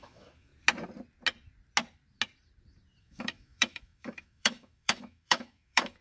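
Sharp metal-on-metal taps, about a dozen at roughly two a second with a short pause partway through, as a long screwdriver is knocked against the oil pump of a John Deere 6466 diesel engine to work it loose.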